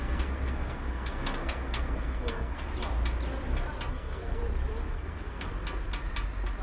rain gutter, tyrševa - water drops, passers-by
Maribor, Slovenia